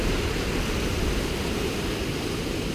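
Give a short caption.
Whitewater river rapids rushing over rocks, a loud, steady, deep rush of water with no breaks.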